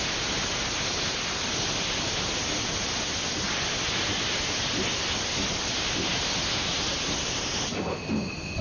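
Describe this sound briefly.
Steam locomotive giving one short blast on its whistle.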